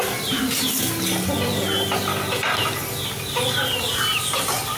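Chickens clucking in the background with repeated short, high chirping calls, and one sharp click about two and a half seconds in.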